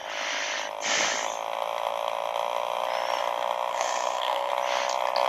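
The battery-powered electric motor of a Schuco Elektro Porsche 917 toy car running in neutral, a steady even hum, switched on by opening the door. A couple of brief rustles of handling come about half a second in.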